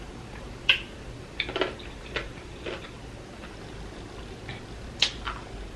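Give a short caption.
Close-miked chewing of a large whole green pickle: irregular wet crunches and mouth clicks.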